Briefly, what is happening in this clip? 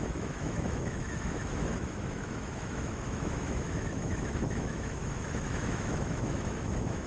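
Motorcycle cruising steadily on the open road: a constant rush of wind, engine and tyre noise, with a thin steady high whine over it.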